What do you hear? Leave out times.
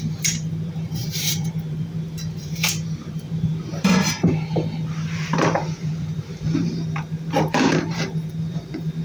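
Kitchen knife clicking and knocking on a wooden cutting board as kiwis are peeled and cut, with scattered small clicks and a few louder knocks.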